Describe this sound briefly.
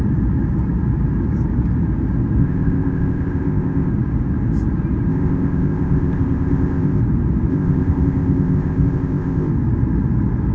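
Steady airliner cabin noise: a constant low rumble of engines and airflow with a faint, steady whine above it.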